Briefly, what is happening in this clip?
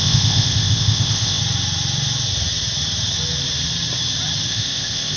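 Steady chorus of insects, a constant high drone, over a low steady rumble, with a few faint short chirps.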